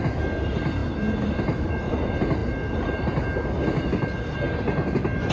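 Container wagons of an intermodal freight train rolling past, their steel wheels rumbling and clattering on the rails, with a thin steady high-pitched whine over the noise. A brief sharper squeal comes about five seconds in.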